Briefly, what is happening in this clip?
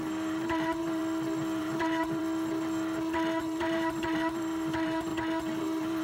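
Gravograph M20 IQ engraving machine running a diamond-tipped rotary burnishing tool on a stainless steel tag.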